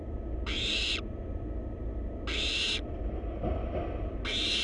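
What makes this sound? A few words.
barn owl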